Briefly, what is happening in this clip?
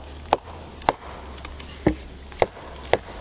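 Wolf Valley Forge Trekker axe chopping and splitting small pieces of dead wood against a log.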